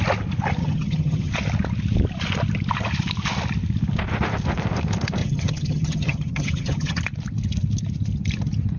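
Water trickling and splashing as shrimp and small fish are shaken out of a bamboo shrimp trap into a woven bamboo basket, with many small clicks and rattles from the bamboo slats, over a steady low rumble.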